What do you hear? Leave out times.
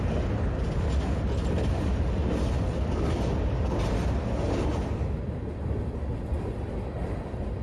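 Freight train's cars rolling slowly past below: a steady low rumble of steel wheels on rail.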